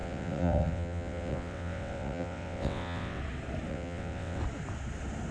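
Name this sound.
water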